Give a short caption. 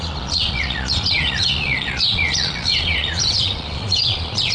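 Small birds chirping continuously.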